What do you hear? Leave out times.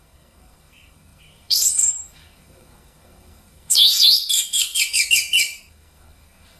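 Orange-headed thrush singing.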